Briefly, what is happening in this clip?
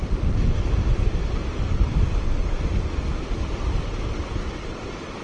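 Rushing river water with wind buffeting the microphone.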